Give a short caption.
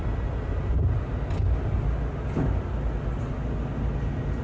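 R211A subway car braking into a station: a low rumble with a falling whine from the traction motors as the train slows to a stop.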